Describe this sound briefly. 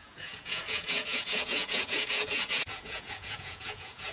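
A steel chisel is struck with a hammer, cutting a square mortise into a solid wood beam.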